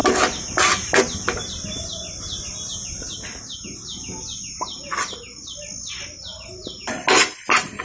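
A spatula knocking and scraping against a pan while chickpea flour is stirred and roasted in ghee. Through the middle a bird chirps in quick, short falling notes, about three a second.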